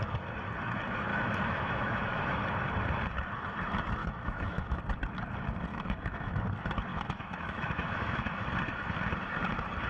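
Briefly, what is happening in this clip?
Lionel O-27 electric toy train running steadily along its three-rail track, heard close up from a car riding on the train: a continuous motor hum over a low rumble of wheels on the rails, with scattered faint clicks.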